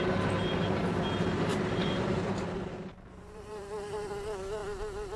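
Steady traffic and city noise with a faint high beep repeating about twice a second. About two and a half seconds in it gives way to bees buzzing, a drone that wavers up and down in pitch.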